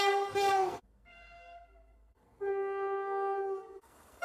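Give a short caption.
Train horns sounding a long run of short and long blasts, the pitch changing from blast to blast in the high-low pattern of two-tone horns.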